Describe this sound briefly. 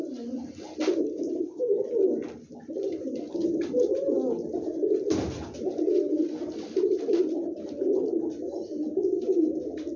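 A flock of domestic pigeons cooing continuously, many calls overlapping into one steady chorus in a small enclosed loft. A few short sharp clatters break in.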